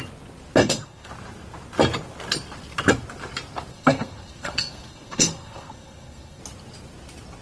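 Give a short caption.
Sharp metallic clinks and knocks from a lineman's pole-climbing gear and tools as he climbs a utility pole step by step.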